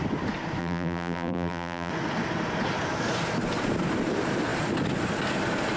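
Class 37 diesel-electric locomotive passing close by at the head of a train, its English Electric V12 diesel engine running. From about three seconds in, wheel noise on the rails grows louder.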